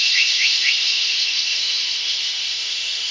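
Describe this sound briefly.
Forest insect chorus, a dense, steady, high shrill drone.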